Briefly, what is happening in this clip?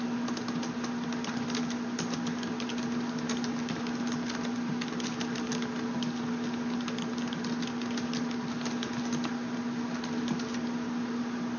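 Typing on a keyboard: quiet, irregular key clicks throughout, over a steady low hum.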